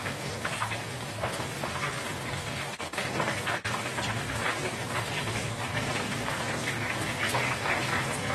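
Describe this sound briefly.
Battered food frying in a pan of hot oil: a steady sizzle full of small crackles and pops, growing slightly louder as it goes.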